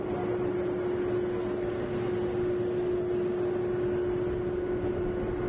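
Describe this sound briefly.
An engine running steadily, with one constant tone over a broad rushing noise.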